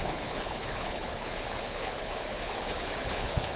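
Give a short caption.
Steady rain falling, an even hiss with a few sharper taps here and there.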